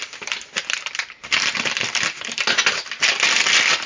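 Plastic chocolate-chip bag crinkling as it is handled and tipped, in a dense run with a brief pause a little under one and a half seconds in.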